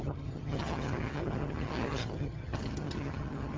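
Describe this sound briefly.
Wind buffeting the microphone of a mountain biker's camera while riding, over a steady low rumble, with scattered short clicks and knocks.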